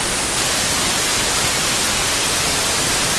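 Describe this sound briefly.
Loud, steady static hiss like white noise, brightest in the treble, with no change in level or character.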